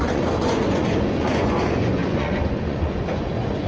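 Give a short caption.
Empty oil tank cars of a freight train rolling past close by: a steady rumble of steel wheels on rail, broken by irregular clacks as the wheels pass over rail joints.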